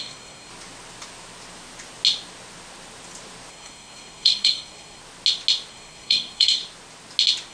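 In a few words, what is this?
Geiger counter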